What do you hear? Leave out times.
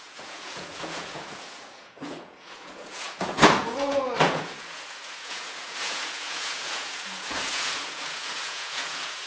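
Crinkling and rustling of clear plastic wrapping and cardboard box flaps as a portable toilet is pulled out of its packaging.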